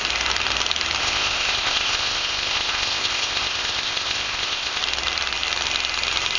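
Cordless impact driver hammering continuously as it drives a screw through a jack nut tool, drawing a jack nut tight into sheet metal so its wings spread behind the panel. The rapid rattling holds steady and cuts off suddenly at the very end.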